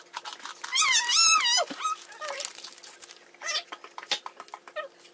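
A dog whining: one high, wavering whine about half a second in, lasting about a second and dropping in pitch at its end, then a few short, fainter whimpers.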